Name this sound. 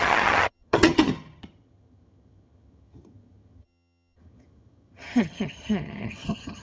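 crowd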